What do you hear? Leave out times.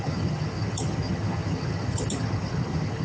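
A few small, sharp clicks over quiet room tone.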